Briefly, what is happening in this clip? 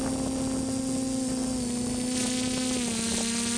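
Multirotor drone's motors and propellers heard from its onboard camera: a steady buzzing whine.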